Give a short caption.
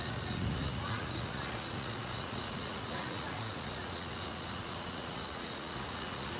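Crickets chirping in a steady chorus: one high, fast pulsing trill over a slower, regular chirp.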